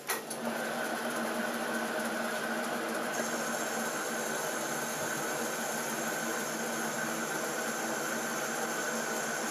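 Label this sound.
lathe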